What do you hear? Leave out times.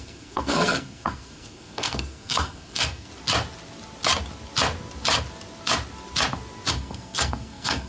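Kitchen knife chopping mitsuba finely on a wooden cutting board: a few irregular taps and a brief scrape.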